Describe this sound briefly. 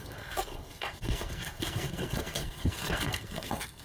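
Cardboard box being unpacked: flaps and a cardboard insert handled and pulled out, with plastic wrapping rustling and irregular knocks and scrapes.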